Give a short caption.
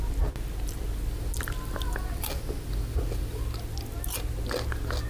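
Close-miked wet chewing and mouth sounds of a person eating oxtail tagine in tomato sauce, with frequent sharp lip smacks and clicks.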